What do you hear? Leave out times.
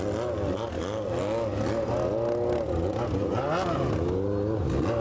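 Several motorcycle engines idling together, with throttles blipped again and again so that the pitch rises and falls in many overlapping revs.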